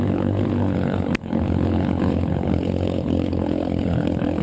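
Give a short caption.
Kawasaki KLX150 dirt bike's single-cylinder four-stroke engine running at fairly steady revs.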